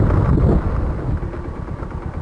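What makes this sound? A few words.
slingshot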